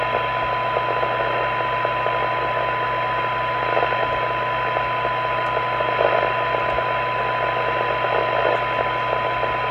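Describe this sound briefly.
Harrier CBHQ CB base station receiver playing a weak test signal through its speaker: a steady tone buried in hiss, heard while the receiver's IF coils are being aligned on a low-level signal.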